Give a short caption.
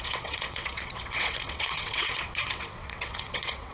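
Foil Pokémon card booster pack wrapper crinkling as it is torn open and handled.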